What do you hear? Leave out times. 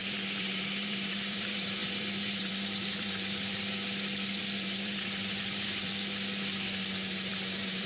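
AutoGyro MTO Sport gyroplane in cruising flight, heard from its open cockpit: the engine and pusher propeller drone steadily at one unchanging pitch under a constant rush of wind noise.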